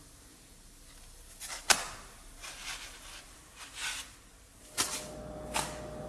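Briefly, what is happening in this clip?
Fingers handling and turning a flour tortilla in a dry pan.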